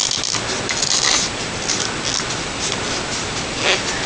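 Paper rustling and crinkling as a glued strip of paper is wrapped and pressed around a rolled-paper tube: a run of short, soft crackles, busiest in the first second or so.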